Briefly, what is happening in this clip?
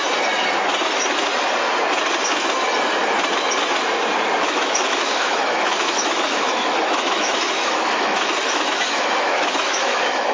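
Heritage passenger cars of the Royal Canadian Pacific train rolling by.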